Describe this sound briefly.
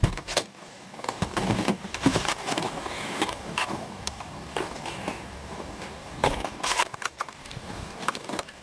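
Car keys jangling amid scattered clicks and knocks of handling, with the engine switched off and silent.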